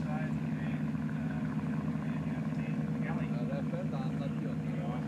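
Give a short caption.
A steady low engine drone, unchanged in level throughout, with people chatting faintly in the background.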